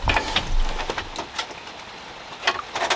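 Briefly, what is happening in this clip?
Dry bamboo strips crackling and rustling as they are pushed and tucked by hand into the rim of a woven bamboo basket tray, with many irregular light clicks and a few low thumps.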